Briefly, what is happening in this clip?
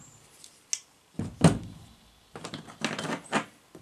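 Tractor magneto and hand tools handled on a plastic truck-bed liner.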